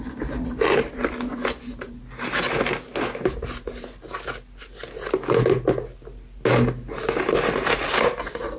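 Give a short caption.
Hands handling a hard plastic shell-shaped mermaid playset case: fingers rubbing, scraping and tapping over its ridged surface, with sharp plastic clicks as the pink latch is worked and the case is pried open.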